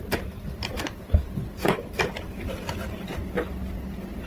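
Several light taps and knocks of painting things (brush, potato stamps, paint jars) handled on a tabletop, the loudest about two seconds in.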